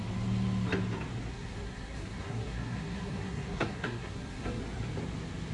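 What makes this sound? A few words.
forklift engine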